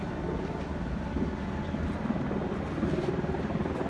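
Helicopter circling overhead, its rotor chop a steady low rumble.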